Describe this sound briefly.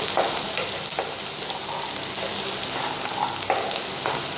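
Chopped onion and garlic sizzling in hot oil in a nonstick wok. A wooden spatula stirs them, scraping and knocking against the pan in short strokes.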